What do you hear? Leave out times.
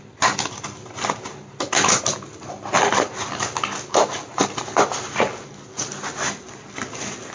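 Bubble wrap and a small cardboard box being handled and pulled open by hand: irregular crinkling and rustling in short uneven bursts.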